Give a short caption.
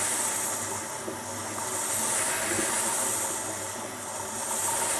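Torgos T35 high-pressure water jetting unit with a 35 cm wide PRO-F nozzle spraying an asphalt surface.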